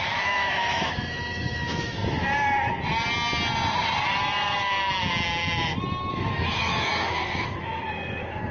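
A flock of sheep and lambs bleating, many overlapping calls back to back without a break.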